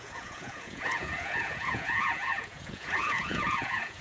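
Fishing reel being cranked to wind in a hooked fish: a whirring whine that wavers up and down, in two spells of a second or two each.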